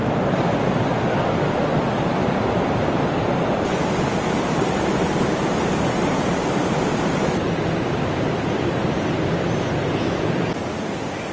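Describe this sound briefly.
Steady rush of running water from a mountain river and its spray, an even hiss that steps up and down in level several times.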